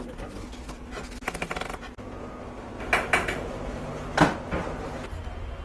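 Metal clinking and clanking of a wheel and its fittings being handled on a wheel-balancing machine: a quick rattle about one and a half seconds in, then two louder clanks around three and four and a half seconds in, over a steady low hum.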